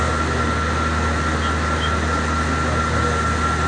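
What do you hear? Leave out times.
A steady hum and hiss with a thin, constant high tone above it, unchanging throughout, like a fan, generator or amplifier running.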